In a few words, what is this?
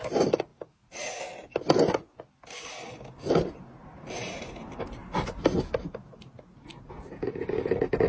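engraving knife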